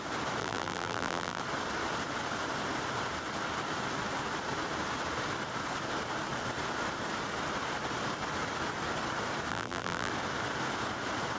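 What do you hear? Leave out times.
Heavy hail and rain pelting down onto the ground and a plastic water tank, a loud, steady, unbroken din.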